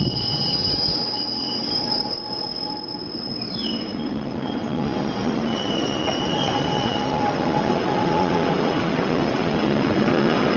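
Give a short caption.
Freight train wagon wheels rolling slowly round a curve. Their flanges squeal in high whines that come and go over a steady rumble.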